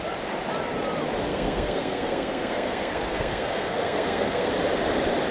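Sea waves washing onto the beach: a steady, unbroken hiss of surf that grows slightly louder.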